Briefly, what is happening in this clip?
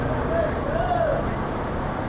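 A motor running with a steady low hum.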